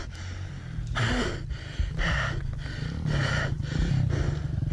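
A person breathing hard and fast, a steady run of heavy, gasping breaths. He is out of breath from struggling to climb a snowy slope with the bike.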